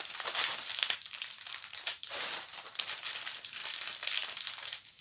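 Plastic packaging of a diamond painting kit crinkling and rustling as it is handled, in irregular crackles.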